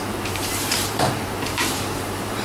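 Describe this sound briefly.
Scattered light clicks and taps, about eight in all, from small objects being handled and set down on a work table, over a steady low hum.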